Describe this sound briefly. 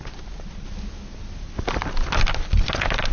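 A fast, irregular run of small taps and clicks.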